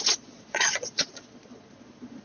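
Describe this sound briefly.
Trading cards and a clear plastic card holder being handled.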